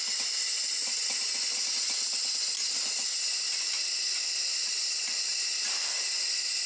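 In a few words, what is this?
gas stove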